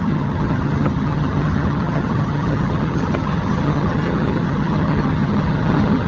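Steady road traffic noise from cars crossing the bridge on the roadway beneath the pedestrian walkway, a continuous low rumble.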